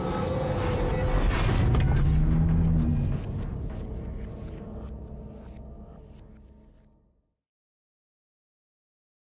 Sound effects > Other
Effects recorded from the field.